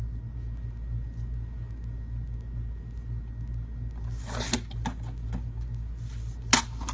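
Craft paper being handled and trimmed: a short scrape about four seconds in and a few sharp clicks, over a steady low hum.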